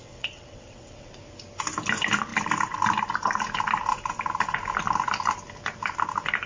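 Blended juice dripping and trickling through a stainless steel colander into a plastic jug, starting about one and a half seconds in, with many small clicks and taps mixed through it.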